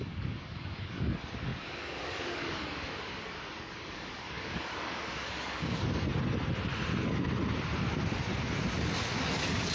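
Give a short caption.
Street traffic passing.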